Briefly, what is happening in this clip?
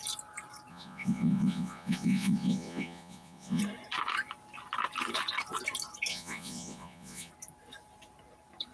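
Hands squishing and stirring wet Orbeez water beads in a plastic bowl, making irregular drips and wet clicks.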